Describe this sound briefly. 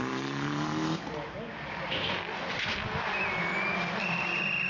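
Rally cars accelerating hard on a wet tarmac stage. Their engines rev up through the gears in repeated rising runs, with a drop in pitch at each shift.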